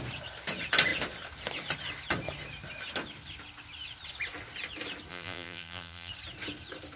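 Baby chicks and ducklings peeping: many short, high, falling cheeps in a continuous chorus, faint, with a few sharp taps scattered among them.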